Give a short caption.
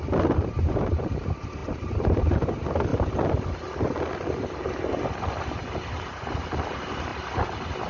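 Wind buffeting the microphone of a moving motorcycle, gusting unevenly over the rush of road noise.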